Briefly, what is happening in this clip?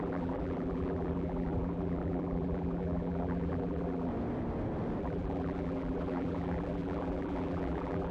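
Suzuki Hayabusa's inline-four engine pulling hard.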